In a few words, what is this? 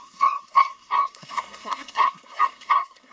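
puppy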